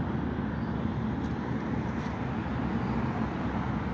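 Steady low rumble of heavy vehicle engines, unchanging in level.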